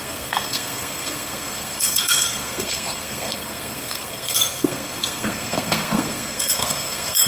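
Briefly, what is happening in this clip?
Chopsticks and spoons clicking and clinking against bowls and the tabletop grill pan during a meal: scattered light taps.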